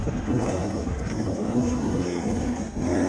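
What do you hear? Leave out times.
KTM EXC 300 two-stroke enduro motorcycle engine being ridden hard, its pitch rising and falling constantly with the throttle.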